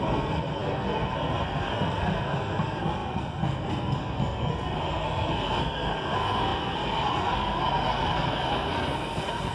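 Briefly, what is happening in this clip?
A freight train's hopper wagons rolling past close by: a steady, unbroken noise of steel wheels running on the rails.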